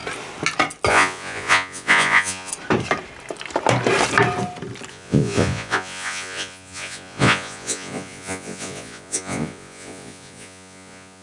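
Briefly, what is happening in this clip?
Metal fork scraping and clinking against a glass jar as salted pork fat is dug out of coarse salt, with other dishes clinking. The clinks and scrapes come in irregular spells.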